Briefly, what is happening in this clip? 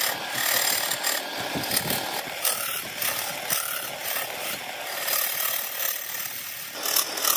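Wood-lathe turning tool cutting a spinning burl wood and epoxy blank: a continuous rough scraping and rasping as shavings fly off, broken by many small clicks and catches.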